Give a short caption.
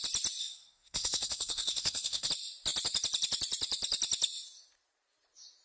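Brown cililin singing harsh, sharp, rapid-fire phrases.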